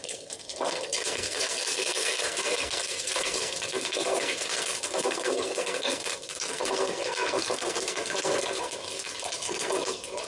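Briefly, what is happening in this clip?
Whole spices and ginger frying in hot oil in a pot, a dense sizzle with crackling that breaks out suddenly as the ginger goes in: the tempering stage of khichuri. A wooden spatula stirs and scrapes against the pot.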